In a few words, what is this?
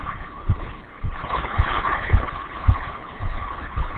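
wind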